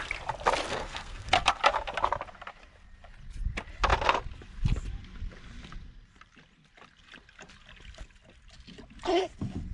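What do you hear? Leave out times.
Water sloshing and splashing in a large metal washbasin as clothes are washed by hand, in short irregular bursts.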